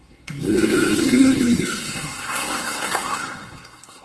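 American Standard wall-hung urinal flushing: a loud rush of water that starts suddenly about half a second in, surges a second time and tapers away near the end.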